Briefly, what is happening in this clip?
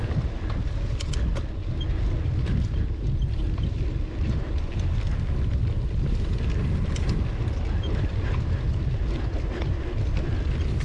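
Ride noise of a mountain bike on a trail: gusty wind rumble on the microphone over the tyres' rolling noise, with a few sharp rattles from the bike.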